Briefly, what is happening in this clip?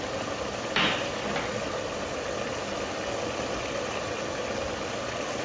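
Wooden spoon stirring onion-tomato masala and freshly added spices in an aluminium pressure-cooker pot, over a steady frying sizzle. The spoon knocks against the pot a few times.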